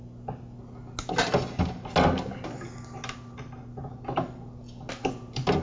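Hand wire strippers clicking and snapping as insulation is stripped from the ends of the saw's switch wires, with light knocks of the tool and wires against the plastic handle housing. The clicks come in two clusters, the loudest a single sharp snap about one and a half seconds in.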